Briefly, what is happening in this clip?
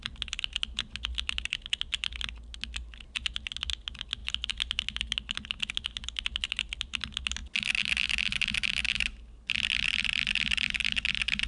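Typing test on a Newone Twilight TKL gasket-mount mechanical keyboard with PBT keycaps: continuous key clacks. It starts on factory-lubed TTC Tiger switches in a PC plate.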